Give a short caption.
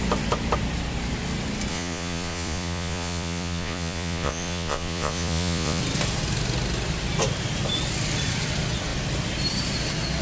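A steel cleaver chopping roast duck and cucumber on a thick wooden chopping block, in quick runs of sharp knocks with pauses between, over a steady low rumble of street traffic.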